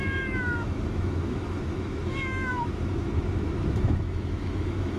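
Tabby cat meowing twice, each a long call falling in pitch, with a third starting just at the end, over the steady low rumble of a Volkswagen car's cabin on the road.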